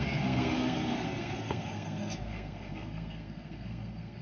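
Mitsubishi Canter dump truck's diesel engine running as the truck drives past and away, its hum fading over the first couple of seconds to a faint drone. There is a short click about halfway through.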